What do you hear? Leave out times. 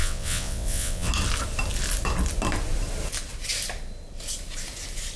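Kitchen work sounds: dishes and utensils clinking and knocking.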